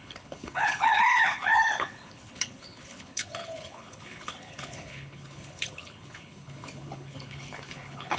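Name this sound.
chicken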